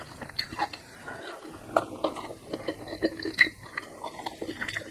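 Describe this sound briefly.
A person eating, heard as crisp crunching bites and wet chewing in an irregular run of crackles.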